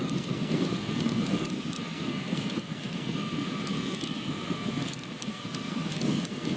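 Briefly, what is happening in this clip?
Wind buffeting the microphone of a phone carried on a bicycle descending fast: a loud, steady rushing noise. A faint, steady high whine runs underneath it.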